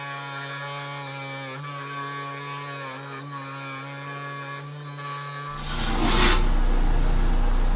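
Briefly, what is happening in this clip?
Electric motor of a 10-inch Hi-Tech Diamond lapidary saw running with a steady hum.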